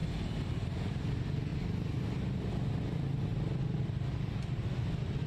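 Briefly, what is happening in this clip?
Street traffic, mostly small motorcycle engines running and passing.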